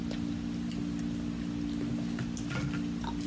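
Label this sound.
crab shell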